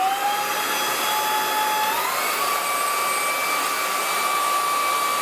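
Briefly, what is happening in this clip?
MOOSOO K17 cordless stick vacuum with its motorized roller head running.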